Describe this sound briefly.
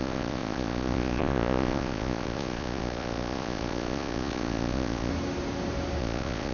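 Steady machine hum of a workshop.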